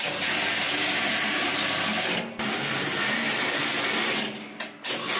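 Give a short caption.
Stainless-steel dough sheeter running empty, its electric motor turning the rollers through a V-belt drive.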